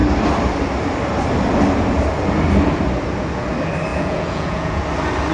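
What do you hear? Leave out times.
MTR M-Train electric multiple unit running, heard from inside the carriage: a steady rumble of wheels and traction motors.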